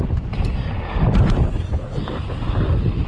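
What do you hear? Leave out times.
Enduro mountain bike ridden fast downhill on a dirt and rock trail: a steady rush of tyres on loose dirt and gravel, with wind, broken by frequent rattling knocks from the bike going over rocks and roots.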